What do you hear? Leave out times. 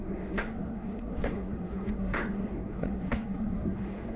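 Irregular sharp clicks and snaps of a tarot deck being handled and shuffled in the hand.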